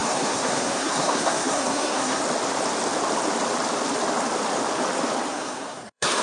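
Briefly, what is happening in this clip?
A small forest stream, partly under ice, running with a steady rush of water.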